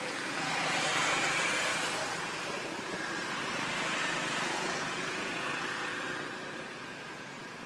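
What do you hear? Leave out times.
A motor vehicle passing at a distance.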